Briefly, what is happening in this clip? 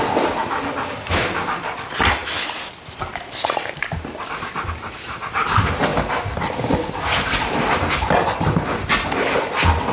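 A Rottweiler panting steadily, with a few sharp knocks and clicks as it mouths a hard plastic Jolly Ball.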